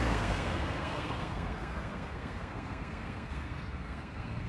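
Road traffic noise: a loud low vehicle rumble fading away in the first half second, then a steady traffic hum.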